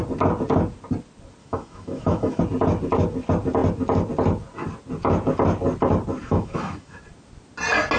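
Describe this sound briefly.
Knife chopping a green chilli on a wooden chopping board.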